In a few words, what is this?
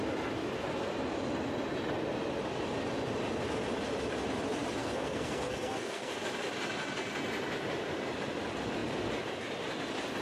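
freight train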